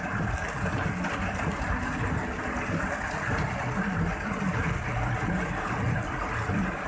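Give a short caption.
Heavy rain hitting a car's roof and windscreen, heard from inside the cabin as a steady hiss over the low rumble of the car moving in traffic.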